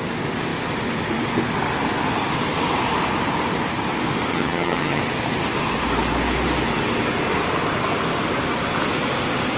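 Strong typhoon wind rushing steadily, with a low buffeting rumble on the microphone about six seconds in, mixed with cars passing on the road.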